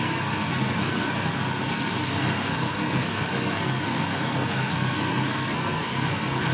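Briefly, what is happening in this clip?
Steady low drone of a kitchen fan running while noodles are stir-fried and tossed in a wok with a wooden spatula.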